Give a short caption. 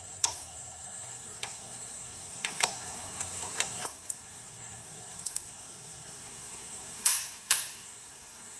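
Torque wrench tightening the cylinder head bolts of a Cummins 8.3L diesel, working through them to the first 55 step: a string of short sharp clicks at uneven intervals as the wrench ratchets and the socket is moved from bolt to bolt.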